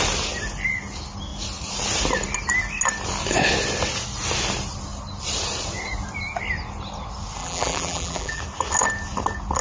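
Small clicks and knocks from handling a broken-open HDS 68 shotgun-style air pistol while a rubber ball is loaded into its barrel, the sharpest cluster about eight and a half seconds in. Birds chirp a few times over a steady outdoor hiss.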